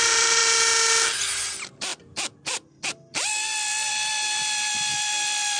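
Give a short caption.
Cazar CZ-21VD 21-volt brushless cordless hammer drill in hammer mode, running a 6 mm masonry bit into a wall with a loud, steady high whine.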